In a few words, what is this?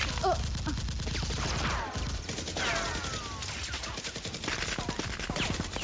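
gunfire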